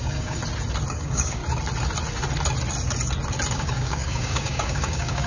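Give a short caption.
Balloon whisk beating eggs and sugar in a stainless steel bowl: a fast, continuous rattle of wires clicking and scraping against the metal, over a low steady hum.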